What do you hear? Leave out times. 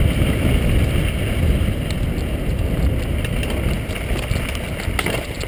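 Wind buffeting an action camera's microphone while a mountain bike rolls fast on a dirt singletrack, with tyre and trail noise.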